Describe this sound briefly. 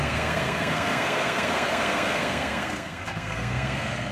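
Heavy vehicle engine working under load, its pitch rising and falling several times as it is revved and eased off.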